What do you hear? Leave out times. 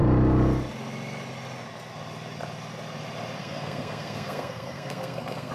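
Yamaha Grizzly 700 ATV's single-cylinder engine running loud under load in low range, climbing a steep washed-out trail.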